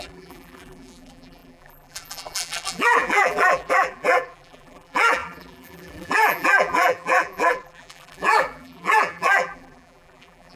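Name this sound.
dog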